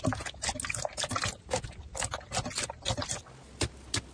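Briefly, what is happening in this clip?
Slime being pressed, squeezed and poked by hand, giving quick, dense crackling and popping as air pockets in it burst.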